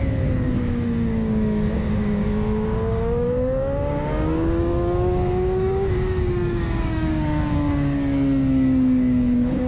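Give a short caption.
Honda CBR1000RR superbike's inline-four engine heard onboard at speed on a race track. Its note falls away as the rider slows into corners and climbs again under acceleration, several times over, with a steady rush of wind noise underneath.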